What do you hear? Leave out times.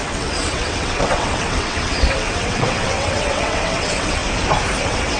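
Steady low outdoor rumble with scattered short, high bird chirps and a few faint clicks.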